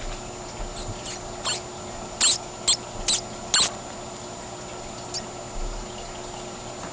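Live pinky mice (newborn, hairless mice) squeaking: a run of seven short, high squeaks over about three seconds, then a fainter one. A steady hum sits under them, and there is a low bump near the end.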